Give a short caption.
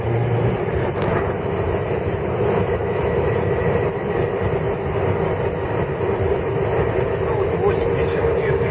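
Steady engine and road noise inside a VAZ-2120 Nadezhda minivan driving on asphalt on Forward Professional 139 mud-terrain tyres, with no marked hum from the tread.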